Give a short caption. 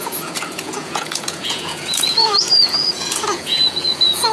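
Cardboard puzzle sheets and pieces rustling and tapping as they are handled, with scattered light clicks. Bird calls sound in the background.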